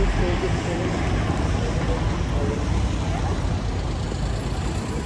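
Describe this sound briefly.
Town-centre street ambience: a steady low rumble with faint, indistinct distant voices.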